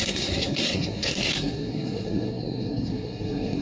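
Plastic packaging crinkling briefly as a package of nail-art plates is opened, once at the start and again about one and a half seconds in.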